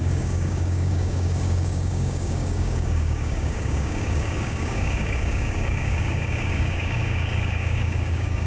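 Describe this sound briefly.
Cessna 172's four-cylinder Lycoming piston engine and propeller droning steadily on final approach and landing.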